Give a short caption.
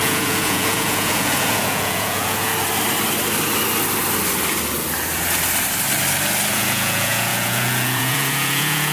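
Off-road 4x4 engines, an Isuzu Trooper's 3.1 turbodiesel among them, running under load through mud and ruts.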